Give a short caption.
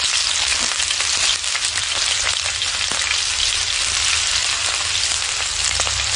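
Steak searing in oil in a hot Petromax wrought iron skillet.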